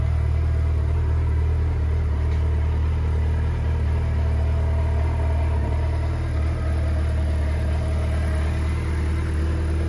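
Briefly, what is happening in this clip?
Suzuki Hayabusa's 1340 cc inline-four engine idling steadily through aftermarket Yoshimura exhausts.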